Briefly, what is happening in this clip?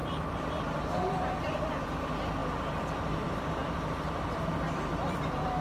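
Crowd of people talking at once, over a steady mechanical hum.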